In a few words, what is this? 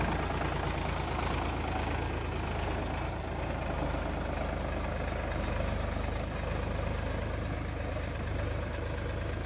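tractor engine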